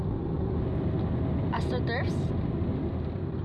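Steady low rumble of a car heard from inside its cabin: the engine and road noise while it drives.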